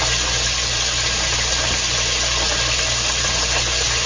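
Steady hiss with a low hum underneath, unchanging throughout.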